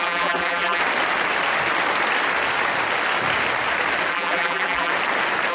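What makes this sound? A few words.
applause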